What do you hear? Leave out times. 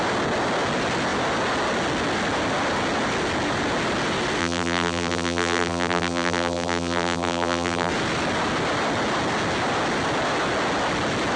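Steady rushing wind noise on the microphone of a camera mounted on a motorcycle moving at road speed.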